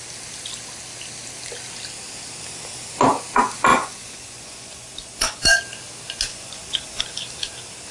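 Wine poured from a small glass into a glass mixing bowl of chopped herbs and garlic: three quick glugs about three seconds in, then sharp ringing glass clinks about five seconds in and a run of light ticks and taps.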